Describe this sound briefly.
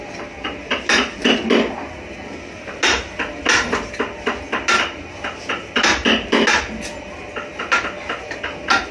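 Hammer striking a wood-carving chisel as it cuts into a wooden statue.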